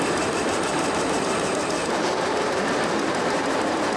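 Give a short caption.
Scale RC Unimog's front-mounted rotating sweeper brush, spun by a small electric motor, brushing along the track floor with a steady whirring, rustling running sound.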